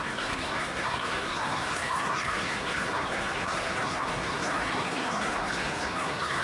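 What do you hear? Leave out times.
Aquarium water trickling and splashing at the surface where the tank's filter stirs it: a steady soft wash with many small drips and plinks.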